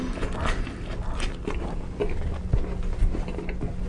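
A person biting into a slice of pepperoni pizza and chewing it close to a lapel microphone, with many small crunches of crust.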